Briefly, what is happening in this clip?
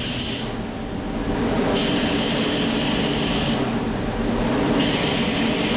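Puma TT2100 CNC lathe turning a brass part on its sub-spindle.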